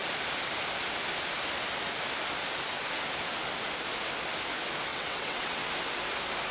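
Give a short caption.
Heavy rain falling steadily.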